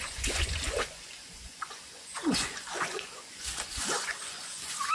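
Water splashing and sloshing as a person dives under and surfaces in a river, with a louder splash about two and a half seconds in. A short call is heard near the end.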